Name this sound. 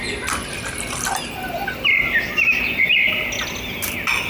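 bird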